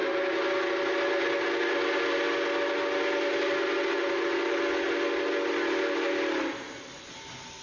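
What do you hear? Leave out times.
Western Maryland Scenic Railroad 1309, a 2-6-6-2 Mallet steam locomotive, blowing its multi-tone steam whistle in three long blasts.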